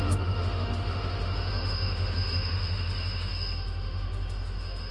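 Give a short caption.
EMD WDP-4 (GT46PAC) diesel-electric locomotive.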